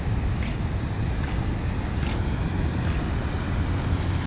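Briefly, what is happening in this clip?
Steady rushing noise of wind buffeting a phone's microphone outdoors.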